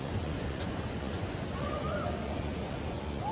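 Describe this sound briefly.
Steady rush of fast-flowing creek water.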